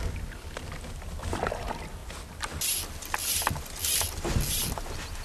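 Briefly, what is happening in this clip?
Canoe paddle strokes in calm water.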